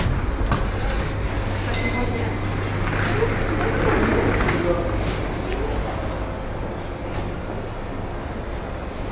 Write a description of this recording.
Sitting inside mall, Binaural recording, Zoom H6+ Soundman OKM II